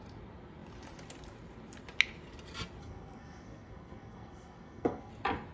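Clear plastic lid being lifted off a natto maker and handled: a few faint clicks, then several louder knocks and clatters near the end.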